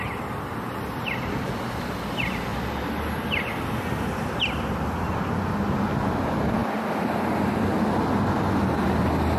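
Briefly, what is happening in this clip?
City street traffic.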